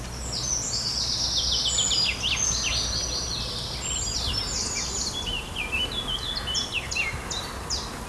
Angry cows in a pasture. Cows are disgruntled because there's a lot of veals and we are very near.
23 July, 08:10